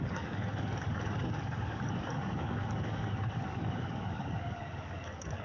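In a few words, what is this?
car engine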